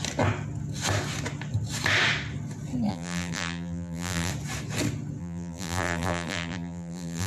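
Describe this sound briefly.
Kitchen knife slicing raw carrots into sticks on a metal board.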